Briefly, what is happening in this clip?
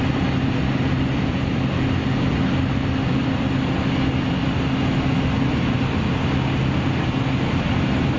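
Light aircraft's engine and propeller droning loudly inside the cabin.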